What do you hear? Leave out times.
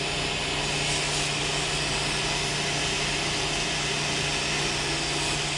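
Hand-held gas torch burning with a steady hiss as its flame heats a copper pipe fitting before soldering, over a steady low hum of running machinery.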